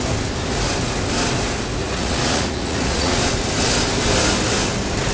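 Steady mechanical hum and hiss of a ship's machinery and ventilation running, even in level throughout.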